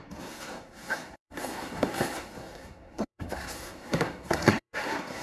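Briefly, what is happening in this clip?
Cardboard box and packaging of a toy RC car being handled: flaps opened, a cardboard insert pulled out and plastic parts set down, giving scattered knocks and rustles.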